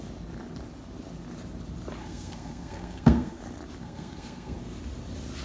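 Kitten purring steadily while being stroked, with one sudden loud thump about halfway through.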